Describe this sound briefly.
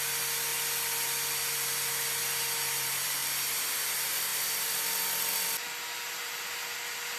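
Electric drill spinning a wire wheel brush, with small rusty lock parts pressed against the bristles to scrub off rust: a steady whirring hiss with a faint whine.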